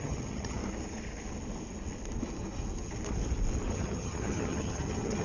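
Mountain bike rolling along a dirt trail, its tyres giving a steady low rumble that grows a little louder about halfway through, with wind buffeting the microphone.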